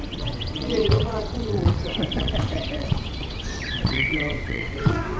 21.05.2009 Beselich Niedertiefenbach, Feiertag, Gärten zwischen Häusern
holiday, gardens between houses
Beselich, Germany, 21 May 2009